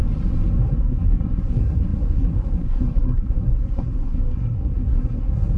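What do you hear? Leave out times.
A 2005 Jaguar S-Type 3.0 V6 driving at a steady pace, its engine and road noise making an even, low rumble.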